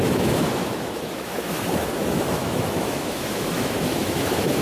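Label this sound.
ocean waves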